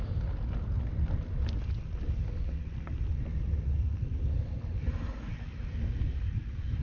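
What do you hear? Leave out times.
Wind buffeting the microphone of a mountain bike rolling along a dirt singletrack, a steady low rumble with scattered light clicks and rattles from the bike and trail.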